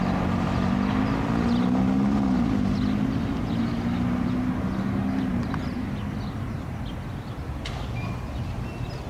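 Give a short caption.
Fire engine's diesel engine pulling away and fading, its low pitch rising and falling as it accelerates through the gears, with light street traffic.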